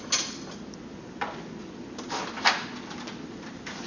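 A few separate knocks and clunks as a long enclosed conductor bar is picked up and handled, the sharpest about two-thirds through, over a steady low hum.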